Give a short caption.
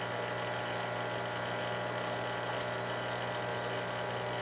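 The pumps and fans of a CO2 laser cutter's cooling and power units running steadily: an even electric hum and whine that does not change, with a couple of faint clicks.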